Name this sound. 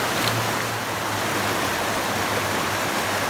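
water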